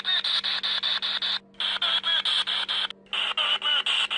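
A spirit box (radio rapidly sweeping the AM band) giving out choppy static, chopped into quick even pulses several times a second, with brief snatches of broadcast voice. It cuts out briefly twice.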